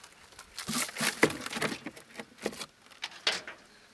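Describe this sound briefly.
Rock lobsters and a salmon emptied from a mesh catch bag into a plastic cooler: a run of knocks and clatters against the cooler's floor and walls.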